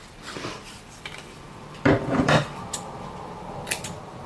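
Scissors being picked up and handled on a wooden craft desk, with a short clatter and rustle about two seconds in and a single light click of the blades a little before the end.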